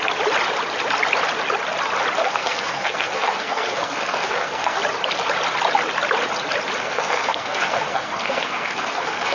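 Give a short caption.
Small waterfall: water splashing and trickling in a steady, even rush full of small splashes.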